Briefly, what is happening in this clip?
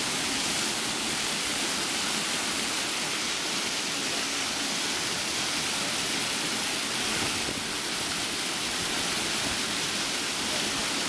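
Steady rushing of water from an artificial wave-riding machine, a fast sheet of water pouring up a sloped blue surface and breaking into spray.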